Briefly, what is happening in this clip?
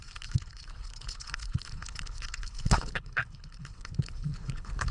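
Underwater noise heard through a camera beneath the surface.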